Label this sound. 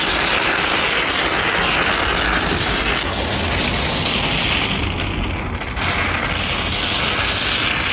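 spray foam can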